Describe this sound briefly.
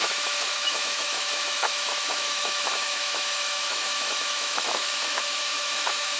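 Pen scratching on paper as lines are drawn.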